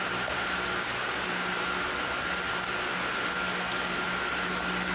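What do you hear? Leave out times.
Steady room hum with a faint steady tone, dotted with scattered faint light clicks.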